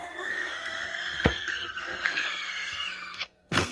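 A woman's wheezing, breathless laughter: one long, high, squeaky wheeze lasting about three and a half seconds. A brief pause follows, then a sharp gasp for breath near the end.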